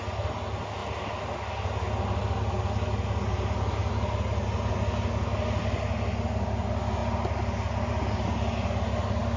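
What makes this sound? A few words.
hydraulic pump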